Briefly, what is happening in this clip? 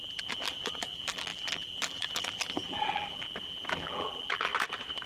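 AR-15-pattern rifle's action worked by hand to clear a malfunction.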